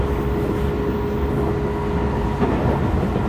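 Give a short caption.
Tokyo Metro 16000 series electric train running, heard from inside the car.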